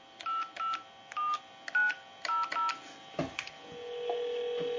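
Touch-tone (DTMF) beeps from a Trimline telephone's keypad as a number is dialed: about six short two-note beeps at an uneven pace. A knock follows about three and a half seconds in, then a steady low tone near the end as the dialed line rings back.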